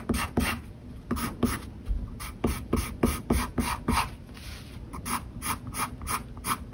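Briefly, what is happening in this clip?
Prismacolor colorless blender pencil burnishing colored pencil on toned mixed-media paper.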